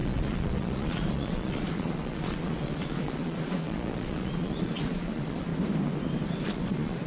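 Crickets chirring in a steady, high, continuous tone, with scattered soft rustles of footsteps through grass and dry leaves.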